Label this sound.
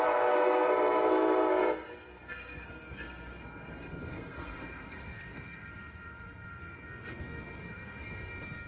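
passenger train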